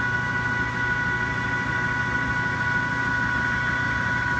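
Chevalier FCL-1840 CNC lathe's spindle running at steady speed under program control, a steady whine of several tones over a low hum. Just at the end the whine starts to fall in pitch as the spindle slows down.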